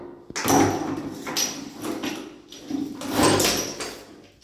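Plastic flexible hose being handled and fitted to a chrome wall stop valve: irregular scraping and rubbing, with a few louder scrapes and a sharp knock near the end.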